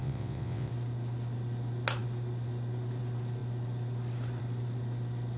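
A steady low hum with one sharp click about one and a half seconds in, from a small precision screwdriver driving screws inside a MacBook.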